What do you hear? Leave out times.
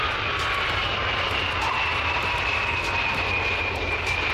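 Ilyushin Il-76 four-engine jet transport landing and rolling out on the runway: a steady engine rumble with a high whine that falls slowly in pitch.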